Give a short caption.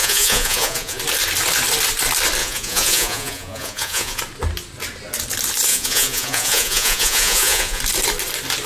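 Foil wrappers of Bowman baseball card packs crinkling and tearing as packs are ripped open and handled.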